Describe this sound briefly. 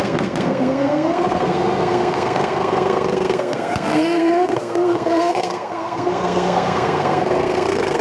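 Turbocharged Toyota 1JZ straight-six in a BMW E36 drift car, revving hard through drifts.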